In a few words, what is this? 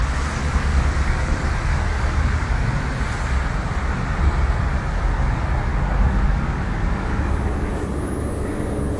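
traffic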